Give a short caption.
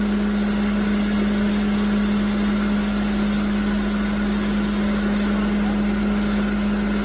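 A 7.5 hp belt-driven rice husk grinding machine, powered by an electric motor, running steadily under load as rice husks are fed into it. It makes a loud, even hum over a steady grinding rush.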